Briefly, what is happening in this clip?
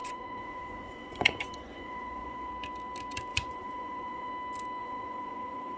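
Steady 1 kHz test tone from the Tram D12 CB radio's receiver, the demodulated audio of the test signal it is being aligned on, with faint hiss. Scattered short sharp clicks come over it.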